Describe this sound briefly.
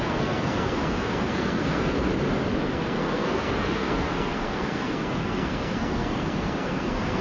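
Ocean surf breaking and washing onto a sandy beach, a continuous rush that swells louder at times, with wind rumbling on the microphone.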